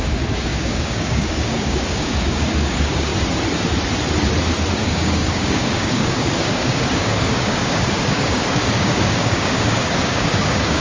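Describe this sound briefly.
White water rushing down a mill race beside a stone watermill, a steady rush that grows gradually louder.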